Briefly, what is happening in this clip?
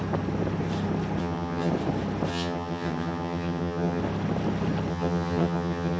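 A boat engine running steadily, with wind on the microphone and scattered light clicks and knocks from the deck and rigging.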